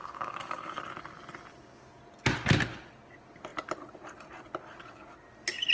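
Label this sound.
water pouring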